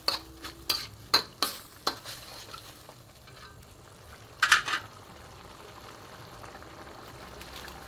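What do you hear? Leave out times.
Curry simmering and bubbling in a wok, with a metal ladle stirring, scraping and clinking against the pan.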